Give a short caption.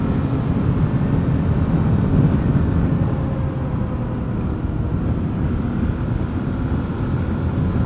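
Yamaha Ténéré adventure motorcycle's engine running under steady throttle on a gravel road, with tyre and wind noise.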